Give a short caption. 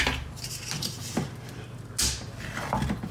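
Plastic lid pulled off a metal can of ground coffee and the foil seal peeled away: a run of sharp clicks, snaps and crinkles.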